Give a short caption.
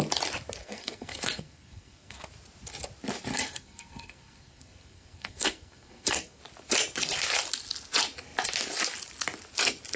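Hands squishing and kneading a large mass of mixed glossy and fluffy slime, giving irregular sticky pops and crackles, with a couple of brief lulls.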